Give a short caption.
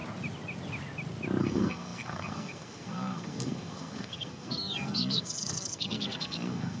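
Bison in a herd grunting low, on and off.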